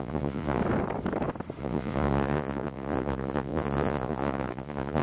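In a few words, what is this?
wind noise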